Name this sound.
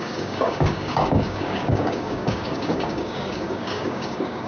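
knocks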